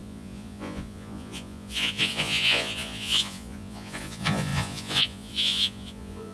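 Handling noises: rustling and scraping with a few sharp clicks, coming and going from about two to six seconds in, as the phone and the specimens on the paper are moved about.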